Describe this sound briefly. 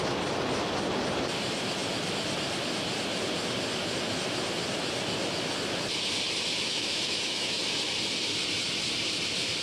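A small stream running over stones.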